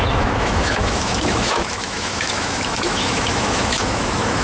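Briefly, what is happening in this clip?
Birds chirping now and then over a steady outdoor background hiss.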